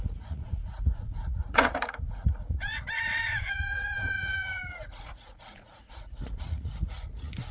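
A rooster crowing once, about two and a half seconds in: a few short broken notes, then a long held note that drops away at the end. Scraping and knocking noises run underneath, with a short harsh burst just before the crow.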